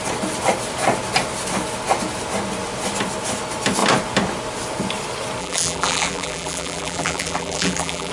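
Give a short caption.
Screwdriver and metal flipper-assembly parts clicking, scraping and rattling as a pinball flipper mechanism is taken apart.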